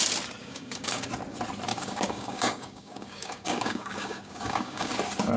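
Small cardboard-and-plastic toy packaging being handled: a short rustle at first, then scattered light clicks and taps at irregular times.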